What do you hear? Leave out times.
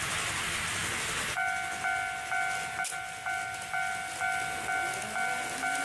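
An N-scale model train running, a steady hiss of wheels on track with a faint motor hum, swelling into a louder rush of running noise.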